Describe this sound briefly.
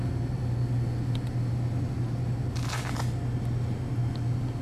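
Steady low machine hum.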